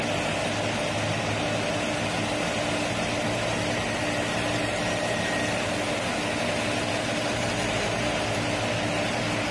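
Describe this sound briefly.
Steady mechanical hum of running machinery, several even tones under a continuous rushing noise.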